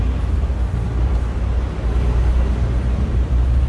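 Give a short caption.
Motor vehicle engine running steadily as a low rumble.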